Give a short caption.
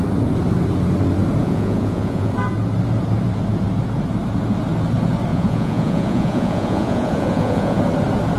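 Diesel truck engines working up a hill road under load, with passing road traffic.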